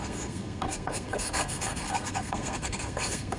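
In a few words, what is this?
pencil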